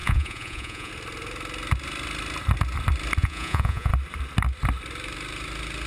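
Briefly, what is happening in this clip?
Go-kart engine running hard around a lapping circuit, heard from on board, its pitch rising and falling through the corners and straights, with irregular low buffeting and knocks on the microphone throughout.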